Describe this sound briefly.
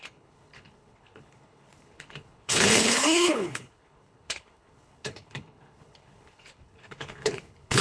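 A power wrench spinning off a car's wheel nuts one at a time.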